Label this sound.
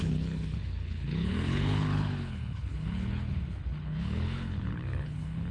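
UTV engine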